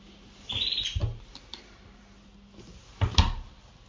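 Clothes being handled and shifted, with a soft thump a little past three seconds. About a second in there is a short high chirp or squeak.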